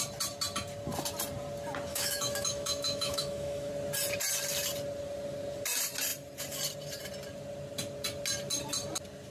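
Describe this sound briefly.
Light metal clinking in several quick rattling runs of sharp clicks, from steel trowel blades and a paint tin being handled while the blades are brushed with paint, over a faint steady hum.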